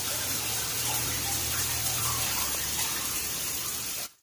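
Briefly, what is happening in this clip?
Shower running.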